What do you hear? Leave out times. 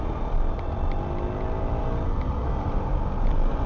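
A road vehicle driving, with steady engine and road rumble and a faint engine note that shifts in pitch.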